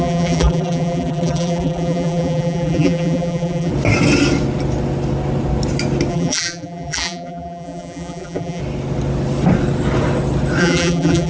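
Metal spoon scraping and clinking against a glass tumbler and a plastic ice cream carton as vanilla ice cream is scooped and pressed into the glass. Scattered sharp clinks, the two loudest close together about six and a half seconds in.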